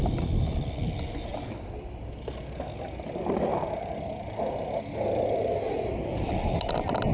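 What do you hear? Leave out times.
BMX bike tyres rolling over concrete skatepark ramps, a rumble that swells and fades as the bike speeds up and slows.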